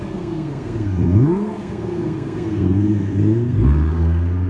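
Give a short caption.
Car engine being revved in sharp blips.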